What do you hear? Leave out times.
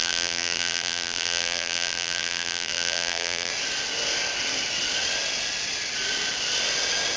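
A small RC helicopter in flight: the high, steady whine of its motor and the buzz of its spinning rotor.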